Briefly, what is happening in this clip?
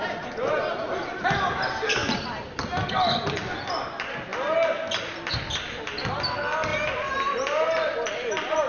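Basketball game sound in a gym: the ball dribbled and bouncing on the hardwood court, with shouting voices from players and spectators throughout, echoing in the large hall.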